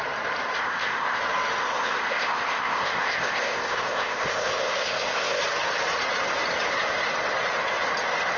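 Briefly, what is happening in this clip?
Garden-scale model freight train led by a diesel locomotive rolling along the track.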